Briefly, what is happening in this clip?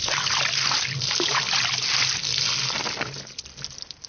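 Water splashing and sloshing as a woven basket of cut cucumber is washed in a clay water jar, in two bouts with a lull between them.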